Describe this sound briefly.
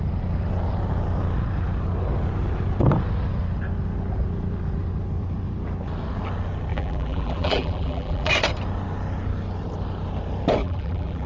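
Portable band sawmill's engine idling steadily with the blade stopped, while scattered sharp knocks and clanks come as the log is worked on the mill bed with a cant hook.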